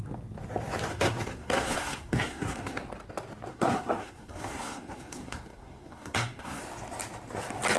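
Utility knife slitting the packing tape on a cardboard shipping box in irregular scraping strokes, with tape and cardboard rustling, and the cardboard flaps being pulled open near the end.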